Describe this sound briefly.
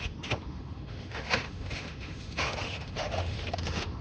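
Scattered soft scrapes and crackles of loose soil as a red-footed tortoise shifts its hind legs in its egg-laying nest hole, over a steady low rumble.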